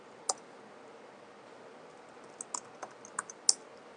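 Keystrokes on a computer keyboard: a single key about half a second in, then a quick run of about six keys near the end, the last one the loudest.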